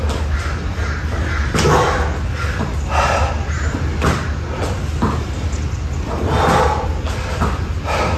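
A person breathing hard from exertion, a faint breath every second or two, with a few small clicks and a steady low hum underneath.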